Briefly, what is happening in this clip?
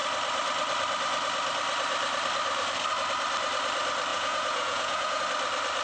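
Golf cart doing a stationary burnout, its drive held at a steady high speed while the rear tyres spin on the pavement. The sound is loud and continuous, a steady note made of several pitched tones that hardly change.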